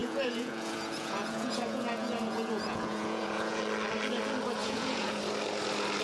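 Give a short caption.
Light military helicopter flying low.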